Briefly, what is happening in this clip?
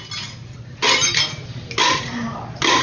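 Light bulbs being smashed with a wooden stick inside a plastic bucket.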